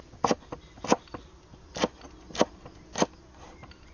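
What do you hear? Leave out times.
Cleaver chopping lemongrass stalks on a wooden cutting board.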